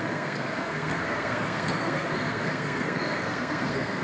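Thekua (wheat-dough sweets) deep-frying in oil in a kadhai over low heat: a soft, steady sizzle with a few faint crackles.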